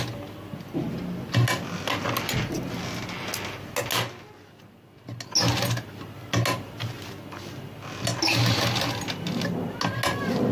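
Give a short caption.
Uppal domestic sewing machine stitching through fabric in several short runs.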